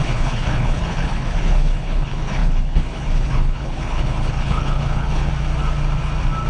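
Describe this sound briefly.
Harley-Davidson Street Glide's V-twin engine running at road speed, with a steady rush of wind over the windshield.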